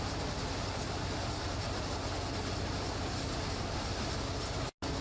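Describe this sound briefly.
Steady din of fish-processing plant machinery and conveyor belts running, a constant mechanical noise with a low hum.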